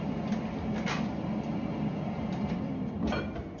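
Kitchen handling sounds over a steady low hum: a light knock about a second in and a louder, sharp clack a little past three seconds in, like a cupboard or counter knock.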